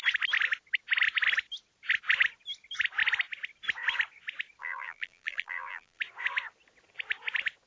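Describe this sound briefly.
Common quail calling over and over: quick runs of short, sharp notes, one phrase after another with only brief gaps.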